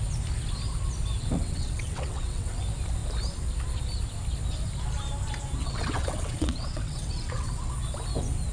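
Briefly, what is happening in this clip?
Birds chirping over a steady low rumble and a steady high drone, with a few short splashes and drips as a wet cast net is hauled up out of the pond.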